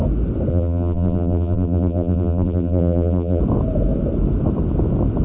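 Wind buffeting the microphone on a Hobie Tiger F18 catamaran under sail: a steady low rumble, with a few faint short hums around the middle.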